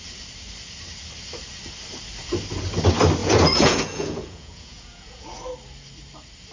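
A wooden-topped picnic table tipping up under a person's weight, with a clatter of knocks lasting about two seconds, about two and a half seconds in, over a steady high hiss.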